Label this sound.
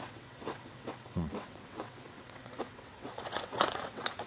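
chip bag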